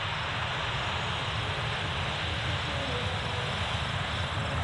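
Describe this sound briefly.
Boeing KC-135R Stratotanker's four CFM F108 turbofans running at low taxi power as the tanker rolls past: a steady jet noise with a low rumble and a broad hiss.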